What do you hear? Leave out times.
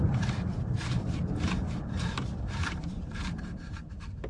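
Rubbing and scraping of a Porsche Cayenne Turbo's oil filter housing cap being unscrewed, with scattered small clicks.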